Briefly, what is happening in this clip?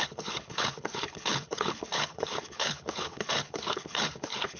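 Wooden hand slicer cutting shallots.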